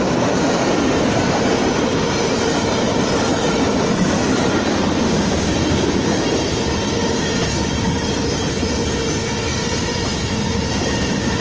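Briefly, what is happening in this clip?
Freight cars of a long mixed freight train (boxcars, covered hoppers and tank cars) rolling past on the main line: a steady rumble of steel wheels on rail that holds even throughout.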